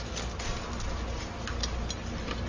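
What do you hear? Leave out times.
Chewing of a bitten fried chicken drumstick, heard as a scatter of small clicks and crackles.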